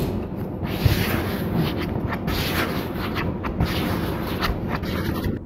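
Spreader scraping and smearing two-part body filler mixed with red hardener across a paper mixing pad, in a series of scraping strokes.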